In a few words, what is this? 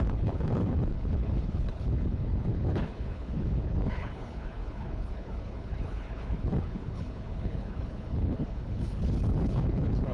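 traffic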